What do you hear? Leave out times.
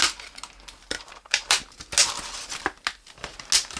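Stiff clear plastic blister packaging crackling and clicking as it is handled and pried open, with irregular sharp crinkles.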